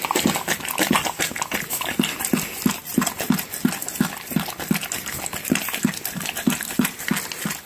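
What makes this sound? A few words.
dog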